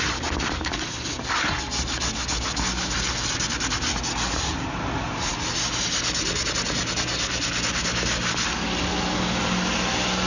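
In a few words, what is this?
wiping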